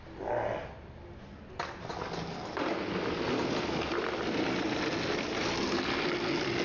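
Skateboard rolling along the ground: a sharp clack about two and a half seconds in, then steady wheel roll, with a few more clacks near the end.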